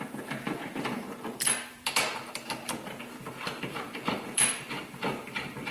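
Hands handling metal parts at a steel barrel vise: a run of small clicks and rustles, with two sharp metallic clicks about three seconds apart, each ringing briefly.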